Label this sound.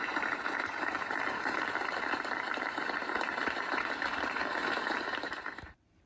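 crowd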